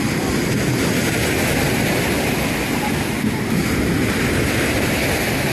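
Steady rush of sea surf on the shore, with wind buffeting the microphone.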